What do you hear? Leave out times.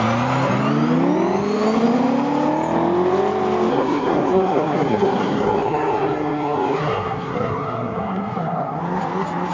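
Turbocharged Toyota Corolla AE86 drift car's engine revving up and down over and over, its pitch climbing and dropping in repeated sweeps, with tyres screeching as the car slides.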